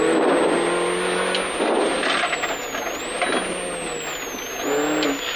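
Engine of a Mini rally car, heard from inside the cabin, holding a fairly steady note, with a few knocks from the car running over the stage surface.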